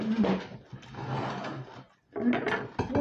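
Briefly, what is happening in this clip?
Close-up crunching of crispy fried food being chewed.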